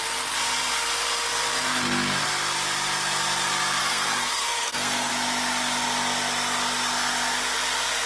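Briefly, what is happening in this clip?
Corded DeWalt jigsaw sawing through a wooden shiplap board to cut out an outlet opening, the motor running steadily under load.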